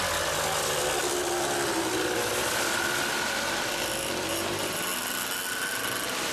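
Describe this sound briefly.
Two-stroke trail bike engines, a Kawasaki KDX125 with an RSV expansion chamber among them, idling steadily.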